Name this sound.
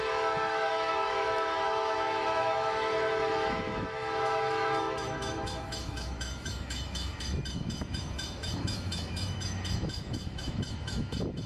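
train horn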